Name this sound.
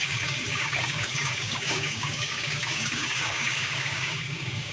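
water tap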